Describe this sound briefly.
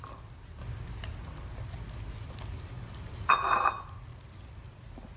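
German Shepherd licking and nibbling at a raw, still partially frozen New York steak on a plate: a few short, wet mouth sounds.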